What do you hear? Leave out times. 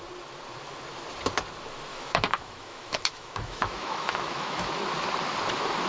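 Ground being cleared by hand: irregular clicks and knocks of loose stones and plants being pulled and moved, over a steady hiss of forest background.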